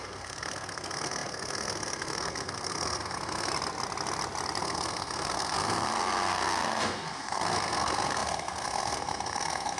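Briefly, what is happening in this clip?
Monster truck engine revving hard in repeated loud surges as the truck drives up onto and over a car.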